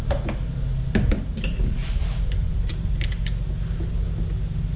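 Small metallic clicks and taps from a screwdriver and small carburetor parts on a Honda EU2000i generator, scattered over the first few seconds, over a steady low rumble.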